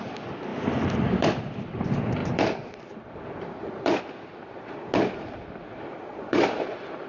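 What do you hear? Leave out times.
Fireworks display.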